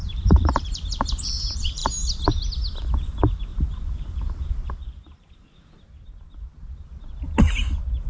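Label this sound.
bird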